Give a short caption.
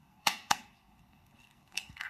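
Eggs being cracked one after another into a bowl: light shell taps and crackling.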